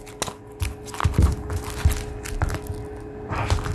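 Plastic shrink-wrap on a softcover book crinkling and tearing as it is opened, in irregular crackles with a few louder snaps in the first second and a half.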